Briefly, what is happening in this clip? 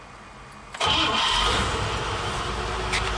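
A few clicks at the ignition.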